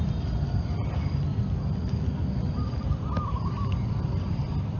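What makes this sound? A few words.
animal calls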